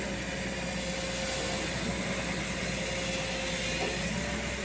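Diesel engines of a JCB digger and a loaded dump truck running steadily: an even low drone with a faint steady high tone over it.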